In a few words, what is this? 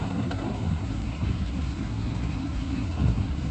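skid steer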